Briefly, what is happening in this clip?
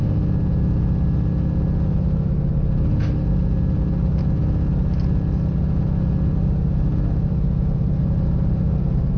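Regional train running, heard from inside the carriage: a steady low rumble with engine tones that shift in pitch now and then, and a few faint clicks.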